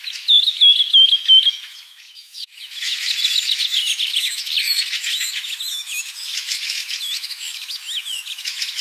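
Small birds chirping and twittering in a busy chorus, thin-sounding with no low end. It opens with a loud run of repeated chirps, drops away briefly about one and a half seconds in, then resumes.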